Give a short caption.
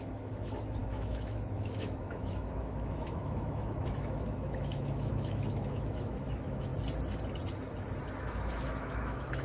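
Water from a garden hose running and splashing on wet concrete during a dog bath.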